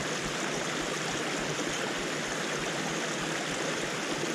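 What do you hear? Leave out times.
Shallow moorland stream rushing over smooth rock slabs.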